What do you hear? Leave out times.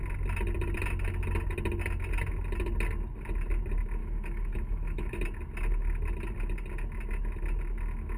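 Boat engine running steadily while the boat is under way, mixed with a rush of wind and water.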